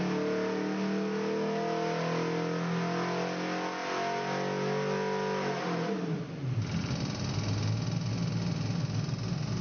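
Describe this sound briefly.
Chevy 383 cubic-inch small-block V8 stroker on an engine dyno, pulling up from idle under load in a sweep test.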